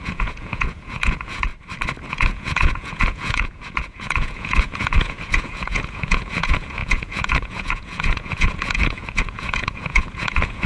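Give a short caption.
Mountain bike rattling and knocking as it rides fast over a bumpy, leaf-covered dirt trail, a steady high buzz running under constant rapid clatter and frequent thumps.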